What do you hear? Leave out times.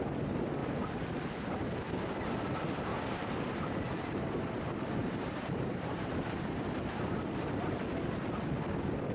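Wind buffeting the microphone over the steady wash of small sea waves, an even, unbroken noise.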